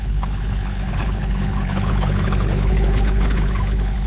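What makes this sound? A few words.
excavator engine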